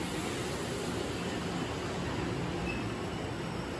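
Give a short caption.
Taiwan Railway EMU500 electric multiple unit rolling slowly alongside the platform as it pulls into the station, its wheels rumbling on the rails.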